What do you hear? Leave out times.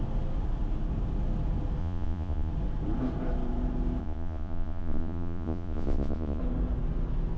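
2015 BMW F80 M3's twin-turbo inline-six with a straight-piped M Performance exhaust (secondary cat delete) under way, its engine note holding and changing pitch with throttle and speed. A few short sharp cracks stand out.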